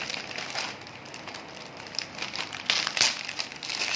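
Clear plastic packaging bag crinkling as it is handled, with a couple of louder crackles near the end.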